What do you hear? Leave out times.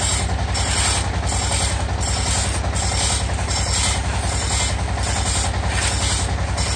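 Two-man hand saw ripping lengthwise through teak.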